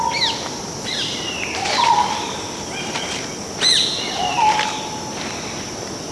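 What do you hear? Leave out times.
Forest birdsong.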